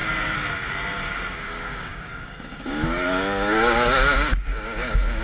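Motocross bike's engine heard onboard while riding: running on part throttle and easing off about two seconds in, then revving up hard about three seconds in with a rising pitch, cutting briefly about four and a half seconds in before picking up again.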